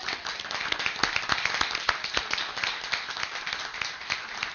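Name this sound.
applause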